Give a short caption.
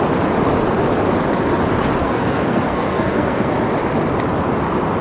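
Steady rushing of river rapids, an even wash of water noise.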